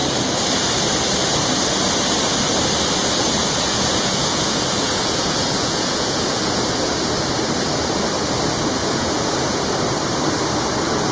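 Steady rushing of falling water from a waterfall out of sight, an even hiss with no breaks or changes.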